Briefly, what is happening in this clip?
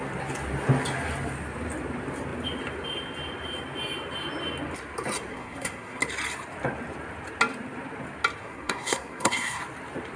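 A metal spoon scraping and clinking against a large aluminium pot as poha (flattened rice) is stirred and mixed. The clinks come irregularly over a steady background rush.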